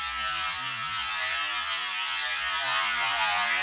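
Battery-powered electric ice auger running steadily at speed as its spiral bit bores down into lake ice, a motor whirr mixed with the hiss of the blades cutting the ice.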